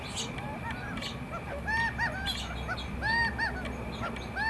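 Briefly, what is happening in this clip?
Gila woodpecker calling.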